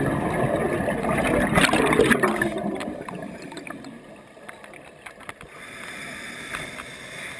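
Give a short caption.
Scuba diver breathing through a regulator underwater: hissing inhalations alternate with bubbling exhalations.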